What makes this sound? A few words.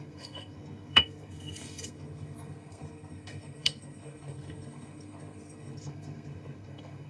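repair tools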